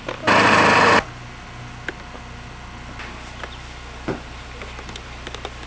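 A loud burst of static hiss lasting well under a second, starting about half a second in and cutting off suddenly, then a low steady hum with a few faint clicks.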